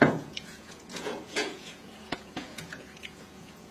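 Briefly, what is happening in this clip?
Eating by hand from a plate: fingers mixing rice and fish, with scattered clicks and smacks of plate and mouth.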